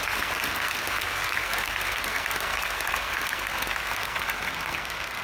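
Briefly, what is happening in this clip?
Sumo hall audience clapping.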